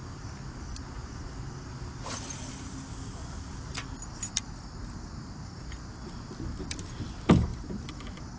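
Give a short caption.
Handling noise while fishing from a kayak.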